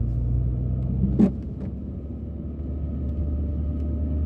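Car driving on a wet road, heard from inside the cabin: a steady low engine and tyre drone, with one brief sharp knock about one and a half seconds in.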